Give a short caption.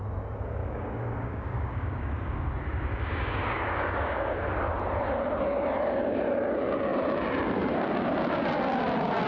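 Military fighter jet taking off, its engine noise building to a loud peak with a sweeping, wavering quality as it passes.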